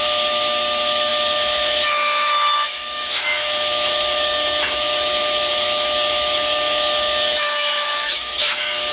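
Table saw running steadily with its blade spinning, making two miter cuts through white oak on a 45-degree crosscut sled, the first about two seconds in and the second about eight seconds in, each lasting about a second. Short wooden knocks follow as the cut pieces and stock are moved.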